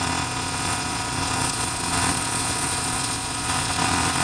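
Steady electric buzz of an AC TIG welding arc on aluminium, from a Yeswelder 250P AC/DC inverter welder.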